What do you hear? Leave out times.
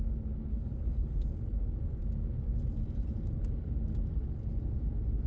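Steady low rumble of a car driving along a paved road, heard from inside the cabin: engine and tyre noise.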